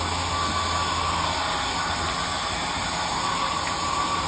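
Hair dryer running steadily on one setting, drying a wet watercolour layer on the paper.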